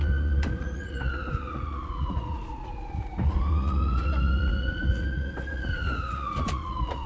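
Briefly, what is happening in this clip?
Emergency-vehicle siren wailing.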